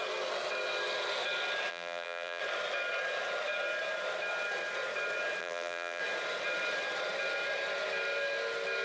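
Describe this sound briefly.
Steam railroad sound.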